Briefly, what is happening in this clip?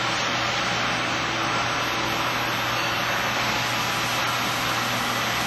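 Steady mechanical hum and whir of a powder feeder's dosing-screw drive running with the hopper's external agitation switched off. The level stays even throughout.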